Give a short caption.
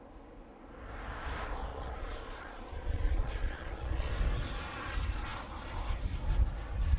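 Twin model jet turbines of a large RC A-10 Warthog running at high power through a take-off roll and climb.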